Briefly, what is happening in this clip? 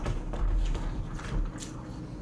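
Eating sounds.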